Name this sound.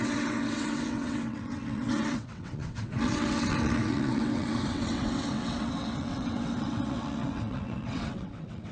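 steam whistle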